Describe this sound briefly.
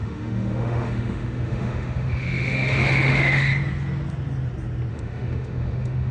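Car engines idling at a drag strip's staging lanes.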